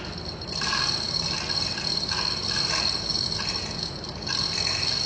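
High-pitched whine of a small motor running in spurts, cutting out briefly about four seconds in, with some rattling.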